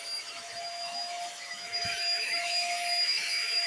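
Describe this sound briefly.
Vacuum cleaner running on a carpet: a steady motor whine over the hiss of suction.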